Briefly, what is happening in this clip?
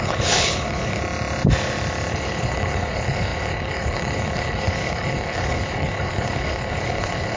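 Steady outdoor hum made of several fixed tones.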